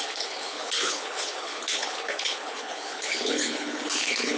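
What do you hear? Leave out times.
A steel spoon tapping and scraping against an earthenware cooking pot as ghee is spooned into it: a string of light, irregular clicks.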